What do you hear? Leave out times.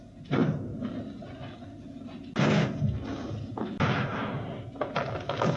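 Crunchy reformed chalk pieces cracking and crumbling as they are crushed by hand.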